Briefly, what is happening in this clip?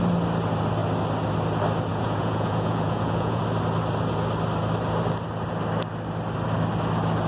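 Diesel engine of a knuckle-boom crane truck running steadily at a raised speed to drive the crane's hydraulics while it lifts a speedboat, over a steady rushing noise.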